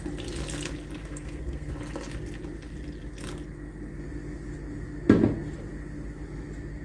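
Boiling water poured from an electric kettle over whole tomatoes in a bowl, a steady pour that stops about three seconds in; scalding the tomatoes so their skins slip off. A single thump about five seconds in.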